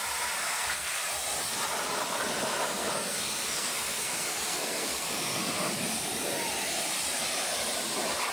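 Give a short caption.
High-pressure washer jet spraying water onto a car's wheel, tyre and door sill: a loud, steady hiss that shifts in tone as the jet moves over different surfaces.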